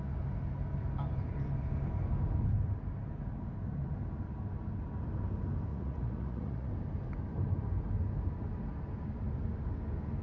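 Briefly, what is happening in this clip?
Road and engine noise heard inside the cabin of a moving Honda Civic: a steady low rumble from driving on a highway.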